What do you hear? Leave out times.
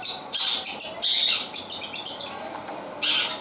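Caged long-tailed shrike (cendet) singing: a fast, chattering run of short high chips and notes in quick bursts.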